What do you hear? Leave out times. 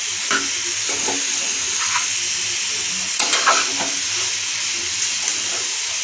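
Spine gourd pieces frying with a steady sizzle in a kadai while a metal spatula stirs them.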